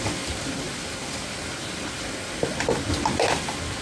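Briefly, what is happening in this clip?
Mostly quiet as salt is sprinkled from a plastic tub into a pan of vegetables.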